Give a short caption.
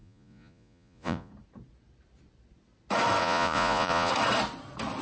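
Epson EcoTank ET-3850 inkjet printer printing plain-text pages.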